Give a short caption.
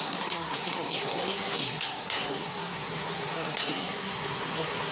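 Prawns sizzling and frying in a hot wok while a metal ladle stirs them, clanking and scraping against the wok again and again.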